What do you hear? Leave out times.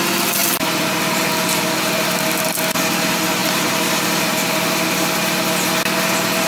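Steady mechanical motor hum with several fixed tones over a light hiss, shifting slightly in pitch at a few sudden points.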